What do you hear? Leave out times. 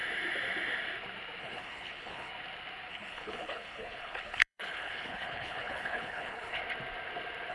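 Underwater sound of a scuba diver's regulator.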